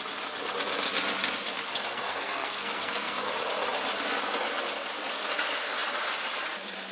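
Bachmann OO gauge SR Maunsell N class model locomotive running along the layout's track with a rake of coaches: a steady electric-motor whir and a fine, rapid clatter of wheels on rail, easing slightly near the end.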